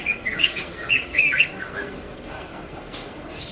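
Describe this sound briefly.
Pet cockatiels and other small parrots chirping.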